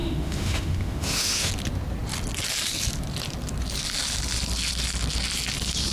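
Aluminium foil wrappers crinkling as hands rummage through a pile of foil-wrapped packets and then unwrap one: two short rustles, then a longer run of crinkling in the last couple of seconds, ending in one sharp crackle.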